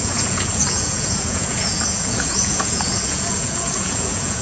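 Forest insect ambience: a steady high-pitched drone with a few short high chirping calls over it, and a low steady rumble underneath.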